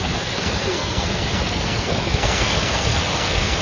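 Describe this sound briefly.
Steady rushing of flowing water from a sculpture-park fountain or stream.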